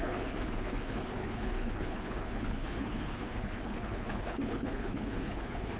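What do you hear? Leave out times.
Marker pen writing on a whiteboard: scratchy strokes with short squeaks now and then, over a steady low background hum.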